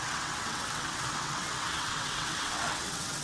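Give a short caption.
Automatic carpet washing machine (Hanta AMP-02) at work: a steady hiss of water spraying onto a wet rug under the moving washing carriage, over a low motor hum.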